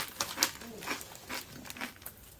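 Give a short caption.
Kettle-cooked potato chips crunching as they are chewed, faint short crackles scattered throughout.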